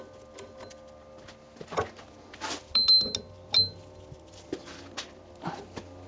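Sharp metal clinks and knocks of steel tools and parts being handled, a few of them ringing briefly about two and a half to three and a half seconds in, over a faint steady hum.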